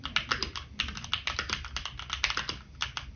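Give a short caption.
Typing on a Keychron Q1 mechanical keyboard with lubed Gateron Milky Yellow linear switches, a stock steel plate and stock ABS keycaps, plate foam removed for a clacky sound: quick runs of keystrokes broken by short pauses.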